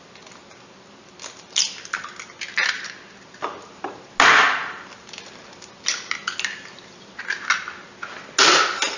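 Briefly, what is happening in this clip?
Eggs knocked against the rim of a stainless steel bowl and cracked in: a few separate sharp clinks with a short ring.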